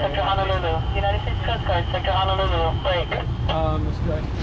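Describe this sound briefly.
A boat engine's steady low rumble under men's voices calling out.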